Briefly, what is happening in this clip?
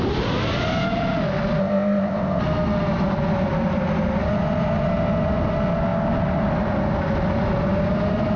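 DJI FPV drone's motors and propellers whining, with a dense rush of wind noise underneath.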